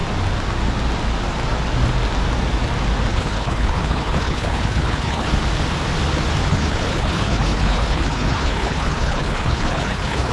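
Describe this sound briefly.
Traffic on a wet city street in the rain: a steady low rumble under an even hiss.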